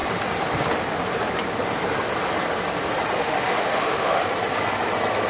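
Four-wheel-drive truck fording a creek: a steady rush and splash of water thrown up around the tyres, with the vehicle's running noise underneath.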